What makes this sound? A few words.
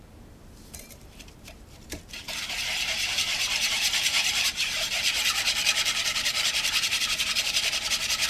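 whisk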